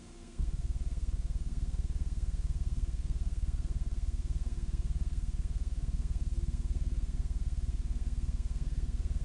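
Steady low electrical hum, a mains buzz in the videotape playback, that switches on suddenly about half a second in and then holds level.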